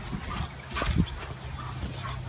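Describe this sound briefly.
Two Doberman pinschers playing and chasing on grass: quick, uneven thuds and scuffles of their paws as they run and tussle.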